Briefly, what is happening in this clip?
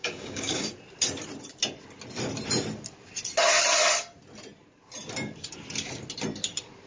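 Stainless steel plates, vessels and utensils clattering and clinking as they are lifted out of a dishwasher's wire racks, in an irregular run of knocks, some of them ringing briefly.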